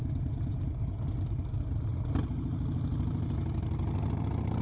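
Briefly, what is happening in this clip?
Stage 4 Harley-Davidson V-twin motorcycle engine running under way.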